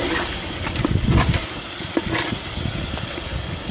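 A long steel ladle stirring thick mutton curry in an aluminium handi, scraping and clinking against the pot's side, with a sharp clink about two seconds in.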